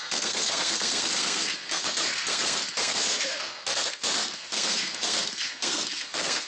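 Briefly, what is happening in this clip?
Several machine guns firing together, loud.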